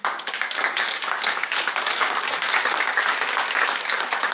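Audience applauding, the clapping starting abruptly just after the start and going on steadily.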